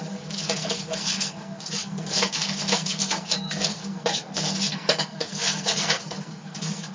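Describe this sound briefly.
Metal tongs scraping and gripping on a foil-lined baking tray, the aluminium foil crinkling in quick, faint, irregular rustles as baked pastry patties are lifted off. A steady low hum runs underneath.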